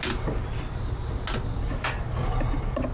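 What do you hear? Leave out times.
Hands handling an engine-bay wiring harness and its plug connectors: scattered short clicks, rubs and rustles of plastic and wire over a steady low hum.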